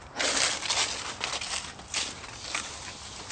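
Footsteps on dry fallen leaves: a few irregular steps of someone walking around a truck.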